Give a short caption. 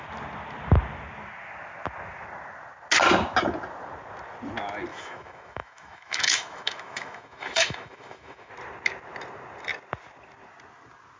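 Crossbow shots at a steel saucepan.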